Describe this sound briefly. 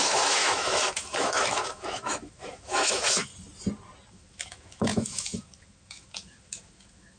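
Pages of a hardcover picture book being turned and the book handled: paper rustling and a few light knocks in several short bursts.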